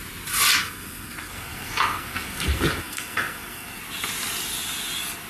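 Drinking sounds from 3D-printed plastic cups with built-in straws. There is a short breathy rush about half a second in, then a few sharp clicks and a low thump as the plastic cups are handled and changed. Near the end comes a steady breathy hiss of about a second while juice is sucked up a long helical straw.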